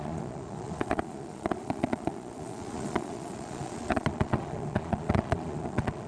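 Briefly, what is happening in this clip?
Aerial fireworks shells bursting.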